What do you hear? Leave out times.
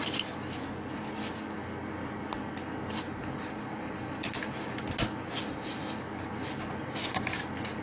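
Small plastic clicks and taps as fingers work the flat ribbon-cable connectors on a laptop motherboard, scattered through.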